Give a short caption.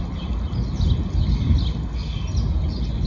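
Storm wind gusting on the microphone as a steady, uneven rumble, with birds chirping throughout.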